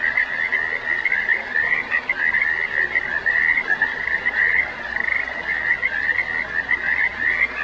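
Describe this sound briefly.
A dense, unbroken chorus of rapid, high-pitched trilling calls.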